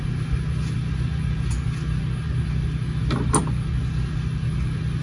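Steady low mechanical hum, with one sharp click a little past halfway through.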